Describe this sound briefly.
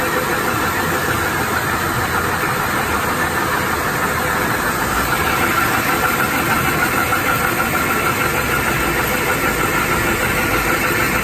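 Yongwon SP300 cone crusher running at 1050 rpm, crushing a full feed of gravel: a loud, steady machinery din with a constant high hum running through it.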